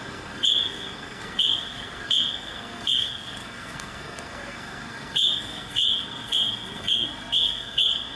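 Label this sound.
whistle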